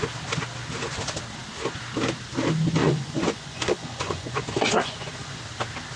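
Knife cutting soft rolled chickpea-flour cracker dough on a mat, and hands handling the cut pieces: scattered soft clicks and taps, the loudest about five seconds in.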